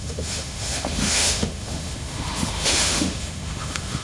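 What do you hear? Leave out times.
Hand work on a screw-type wheel hub puller as its T-handle is turned on a car's rear hub: two soft hissing swells.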